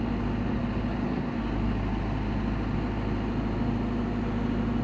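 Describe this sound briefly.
Caterpillar 422F backhoe loader's four-cylinder diesel engine idling steadily.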